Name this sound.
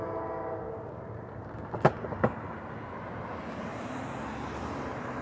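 train horn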